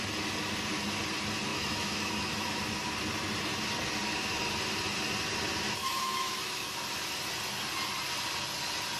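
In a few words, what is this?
band saw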